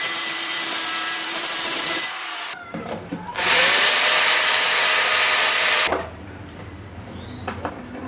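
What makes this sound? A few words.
circular saw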